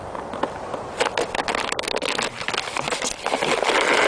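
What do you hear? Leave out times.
Plastic bottle crackling and clattering as a Bedlington Terrier noses, paws and mouths it on frosty grass: scattered sharp clicks.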